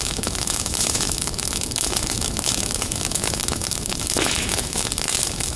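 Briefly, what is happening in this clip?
A fire crackling: irregular pops and snaps over a low steady hiss.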